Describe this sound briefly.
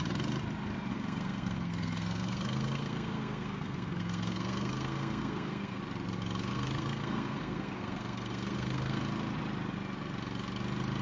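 Champion 3100-watt inverter generator's small four-stroke engine surging at idle.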